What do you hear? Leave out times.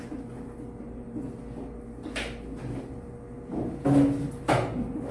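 Handling noise at a lecture desk.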